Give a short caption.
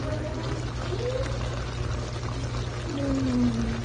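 Steady watery hiss of liquid in the kitchen, with faint voices under it.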